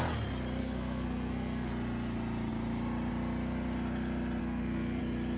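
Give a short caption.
Can-Am Outlander 800 XMR ATV's V-twin engine running under load through mud and water, its note stepping up and down with the throttle, over the hiss of mud and water spraying against the machine.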